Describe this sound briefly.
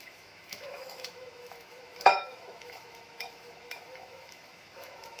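Fork mashing sliced ripe banana in a glass bowl: light scattered clinks of the metal fork against the glass.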